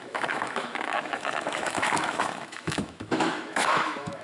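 Plastic shrink wrap crinkling while a cardboard trading-card box is slid open and handled: a run of irregular crackles, scrapes and sharp knocks.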